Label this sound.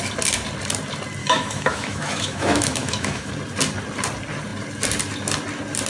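spatula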